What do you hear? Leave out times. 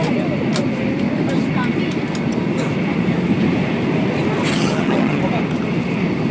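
Cabin noise of a Shinkansen bullet train running at speed.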